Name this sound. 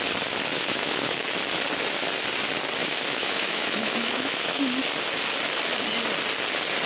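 rain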